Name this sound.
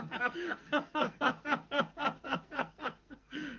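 laughter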